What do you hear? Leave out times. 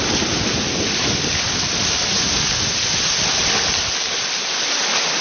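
Wind buffeting the microphone over the steady wash of waves on the lakeshore.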